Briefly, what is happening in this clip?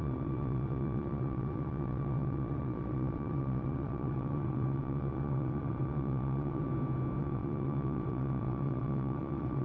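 The engines of a Boeing 737 MAX 8, CFM LEAP-1B turbofans, heard inside the cabin over the wing during the climb. They make a loud, steady low drone with a few steady whining tones above it.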